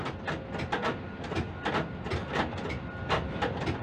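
Quay crane machinery heard from the operator's cab: irregular rapid clicking and rattling, several clicks a second, over a steady low rumble.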